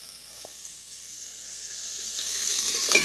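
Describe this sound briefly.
Diced onion frying in hot oil in a stainless steel stockpot.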